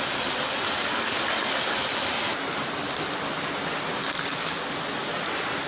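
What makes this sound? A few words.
sizzling food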